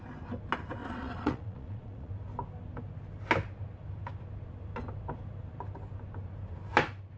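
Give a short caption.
Kitchen utensils being handled on a counter.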